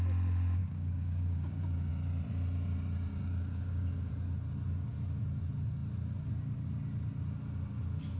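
Motorcycle engine sound, most likely a recording played in the exhibition: a steady, even drone until about half a second in, then an uneven low rumble.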